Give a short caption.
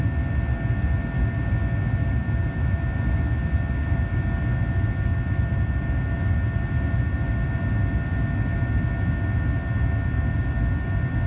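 Boeing 737-800's CFM56-7B turbofan at climb thrust, heard from inside the cabin just ahead of the engine: a steady, even rumble with several steady whining tones over it, the buzz-saw noise of the fan blade tips turning faster than sound.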